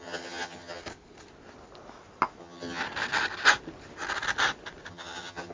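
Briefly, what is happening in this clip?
A shoemaker's knife paring the overhanging edge of a leather heel lift: irregular short slicing and scraping strokes through the leather, with occasional sharp clicks.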